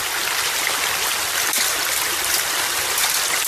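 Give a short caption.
Shallow, rocky creek running steadily over stones, with occasional splashes as Australian cattle dogs jump and wade through the water.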